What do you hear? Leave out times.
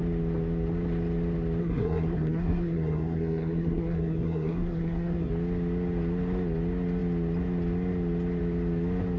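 A motor vehicle's engine drones steadily at cruising speed with road noise.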